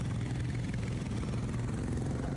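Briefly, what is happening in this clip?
Motorcycle engines running steadily as luggage-laden motorcycles ride past on a dirt track.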